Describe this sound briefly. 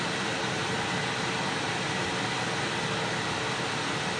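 A steady mechanical hum and hiss, even throughout, with a few constant tones in it and no crackles or pops standing out.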